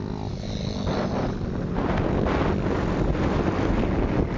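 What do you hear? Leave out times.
YCF SP2 160 pit bike's small single-cylinder four-stroke engine heard from onboard, revving hard and easing off through track corners.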